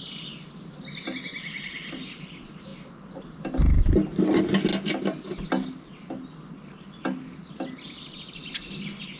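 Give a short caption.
Blue tit nestlings begging inside a nestbox: a fast, very high-pitched cheeping chorus that starts soon after a parent arrives with food.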